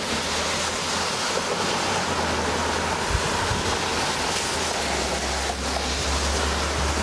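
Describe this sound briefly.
Swollen, fast floodwater of a river rushing and churning over a weir, a loud, steady wash of water noise.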